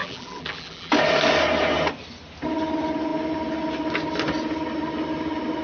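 Epson L3250 inkjet printer running a test print: a few clicks, then a loud second-long whir of the mechanism about a second in, a brief pause, and from about two and a half seconds a steady motor hum with a fixed whine.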